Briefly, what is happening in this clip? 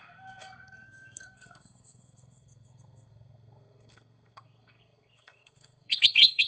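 Kutilang emas (ruby-throated bulbul) calling: three loud bursts of rapid chattering, with a short sharp note and a brief whistled phrase between them.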